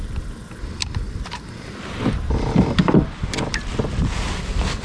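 Knocks, clicks and rattles of a caught bass and gear being handled aboard a kayak while the fish is weighed on a scale. There is a thump at the start, a sharp click about a second in, and a cluster of knocks and rattles around the middle.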